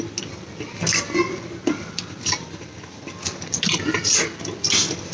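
Mouth sounds of a man eating hot cooked oats from a spoon: slurping from the spoon and chewing, with a handful of short, sharp lip smacks and clicks spread through.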